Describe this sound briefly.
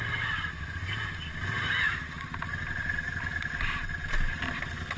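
Quad ATV engine running under load through deep mud, its pitch rising and falling with the throttle.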